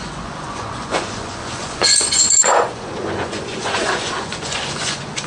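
Metal hand tools and a plastic tap-and-die case being handled: a loud metallic clatter lasting under a second about one and a half seconds in, then lighter clicks and rustles as the case is opened.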